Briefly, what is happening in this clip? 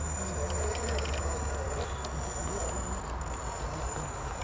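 Class 2 Flatgekko RC rock crawler creeping over rocks: a steady low hum with a thin high whine from the drivetrain, and small clicks of tyres and stones on rock and gravel.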